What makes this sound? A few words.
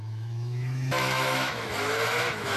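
car engine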